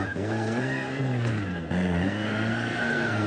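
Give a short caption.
Farm tractor's diesel engine working under load as it pushes soil with a front blade.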